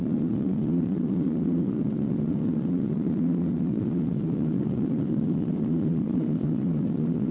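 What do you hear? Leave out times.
Boeing 737-800 cabin noise at takeoff thrust, heard from a window seat: a loud, steady low rumble of its CFM56-7B engines and airflow through liftoff and the initial climb.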